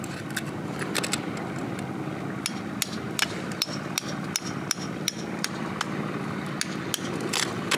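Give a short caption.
A metal pick digging and chipping at crumbly rock around an embedded crystal.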